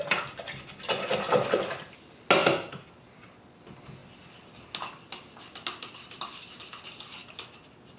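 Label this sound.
paintbrush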